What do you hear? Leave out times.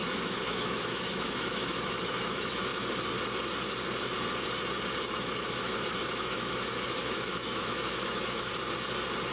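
Small metal lathe running steadily while a drill bit is fed into the spinning workpiece by the carriage handwheel, the drill chuck held in a Morse taper 2 holder on the quick-change tool post.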